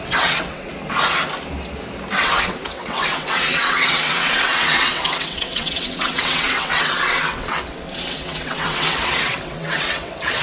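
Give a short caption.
Water spraying from a handheld hose spray nozzle onto a dog's thick, soapy coat and a tiled shower floor, rinsing out shampoo. The spray is a steady hiss that breaks off briefly again and again as the nozzle is released and squeezed.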